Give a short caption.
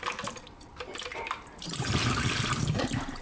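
Tap water running into a plastic film developing tank and overflowing into the sink during the film wash.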